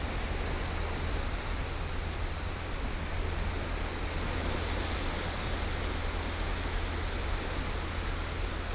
幸福沙灣, Hsinchu City - Seawater begins to boom
Seawater begins to boom, On the beach, Binaural recordings, Sony PCM D100+ Soundman OKM II